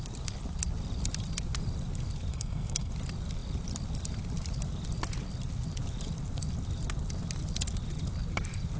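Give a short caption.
Fire crackling: irregular sharp pops and snaps scattered over a steady low rumble.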